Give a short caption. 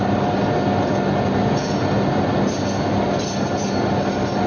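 Sany SR 150C rotary drilling rig running: steady machinery noise with a constant hum.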